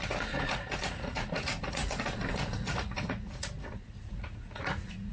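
Light, irregular clicks and taps, several a second, from small plastic and metal parts of a car instrument cluster being handled during disassembly.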